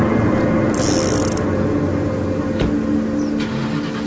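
A revolver being handled: a short metallic rattle of the cylinder about a second in, then a single sharp metallic click a little before three seconds.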